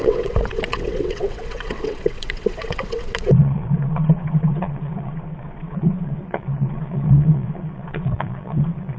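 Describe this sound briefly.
Muffled underwater sound heard through a camera held below the surface: a steady low rush of water with scattered clicks.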